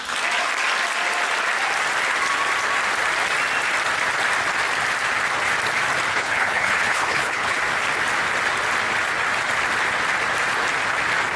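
Large audience applauding: dense, steady clapping from many hands that breaks out suddenly and holds at an even level.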